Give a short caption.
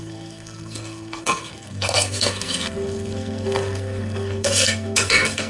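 Sizzling and frying in hot ghee masala in a pan, coming in loud bursts as cooked prawns are tipped in, with a clatter of utensils against the pan.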